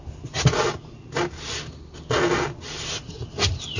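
Cardboard box being opened and handled: flaps and sides rubbing and scraping in a handful of short rustling bursts.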